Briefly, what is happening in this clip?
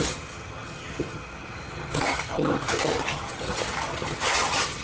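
Foil trading-card pack wrappers being torn open and crinkled, with cards and a cardboard box handled: scattered sharp crackles and snaps.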